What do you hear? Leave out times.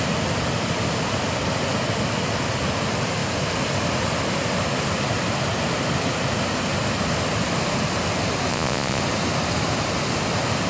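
Swollen floodwater of a river rushing over rocks: a steady rushing noise.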